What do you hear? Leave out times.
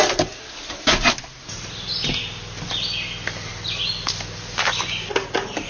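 Scattered clinks, clicks and knocks of hands working on a Stihl string trimmer and a metal fuel can: caps taken off and handled while the trimmer is refuelled. A steady low hum and a few faint bird chirps lie behind them.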